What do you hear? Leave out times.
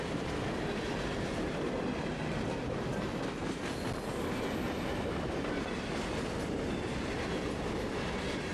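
Loaded coke train of open-top hopper cars passing close at speed: a continuous rumble and clatter of steel wheels on the rails.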